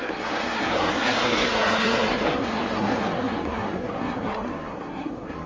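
Airliner's jet engines at takeoff thrust heard from inside the cabin: a loud, even rushing roar that swells to a peak about one to two seconds in, then eases slightly.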